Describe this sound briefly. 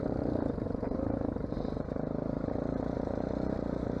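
Off-road vehicle engine running steadily while riding a trail, with rattling and clatter over the rough ground.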